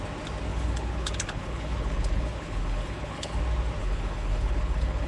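Scattered small clicks and taps as fingers and a fingernail press tin-backed chrome vinyl wrap down onto a truck's grille bowtie emblem, over a steady low rumble.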